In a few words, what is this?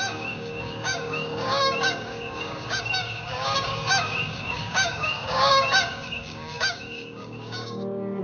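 goose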